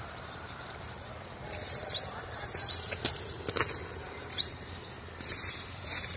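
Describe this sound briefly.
Birds calling outdoors.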